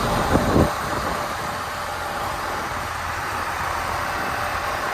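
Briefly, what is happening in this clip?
John Deere 6615 tractor's diesel engine idling steadily.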